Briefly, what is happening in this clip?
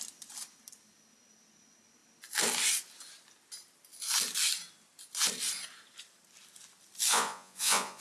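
Chef's knife chopping a green onion on a plastic cutting board: a few separate cuts.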